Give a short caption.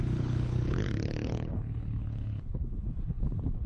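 Husqvarna 701 supermoto's big single-cylinder engine through a Wings exhaust, revving up hard several times as the rider accelerates for wheelie attempts. Wind buffets the microphone.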